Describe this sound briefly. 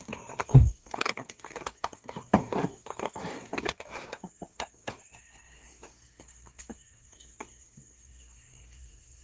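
Scattered knocks, clinks and handling noises of kitchenware: an aluminium wok and utensils being handled and set on a gas stove, with a faint steady background hiss between the knocks.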